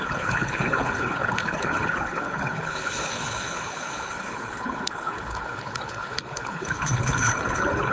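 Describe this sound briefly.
Scuba diver breathing through a regulator underwater.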